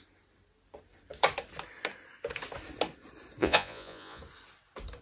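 Irregular footsteps, clicks and knocks on wooden floorboards in a small room, with a heavier thump about four and a half seconds in.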